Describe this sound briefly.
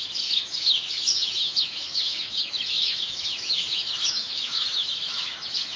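Small songbirds chirping together in a dense, steady chorus of quick high chirps.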